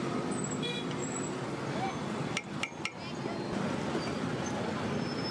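A metal spatula and skimmer clinking against a large aluminium bowl of fried onions, three quick clinks about two and a half seconds in, over steady street noise and faint voices.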